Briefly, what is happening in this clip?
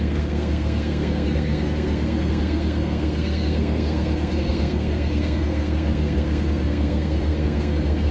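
Boat engine idling, a steady low-pitched drone.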